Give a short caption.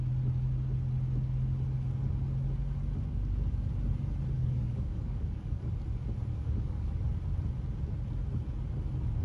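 Car driving on a rain-wet road, heard from inside the cabin: a steady low rumble of engine and tyres with a hiss of wet pavement.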